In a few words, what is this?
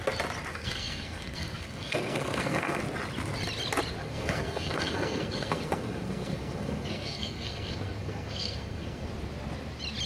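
skateboard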